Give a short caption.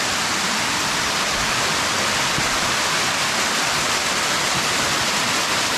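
Mary Vine Creek waterfall: a steady, even hiss of falling water, its flow low after little rain.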